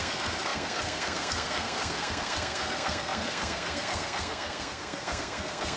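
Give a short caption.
Sawmill engine running steadily without load, with a fast, even low chugging.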